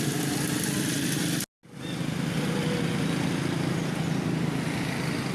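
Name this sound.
engine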